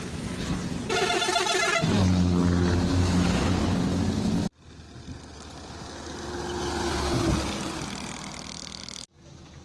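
A loud multi-tone vehicle horn blares, wavering in pitch for its last second, and then a minibus engine passes close by. After an abrupt cut, another minibus comes up and passes, its engine and tyre noise swelling and fading.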